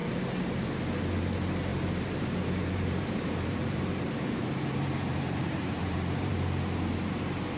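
Steady machinery hum and rush of a funitel (double-cable detachable gondola) station, its drive and cabin-conveying machinery running as cabins move slowly through the terminal.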